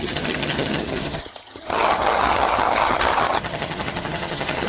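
Rapid automatic gunfire from film shootout scenes, a dense stream of shots. It drops briefly about one and a half seconds in, then resumes as another clip begins.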